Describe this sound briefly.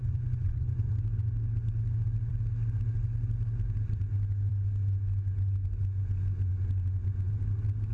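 Mazda6 engine and road noise heard from inside the cabin at highway speed.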